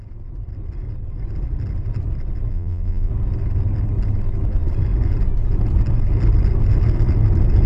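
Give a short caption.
Road noise inside a moving car as heard by a dashcam.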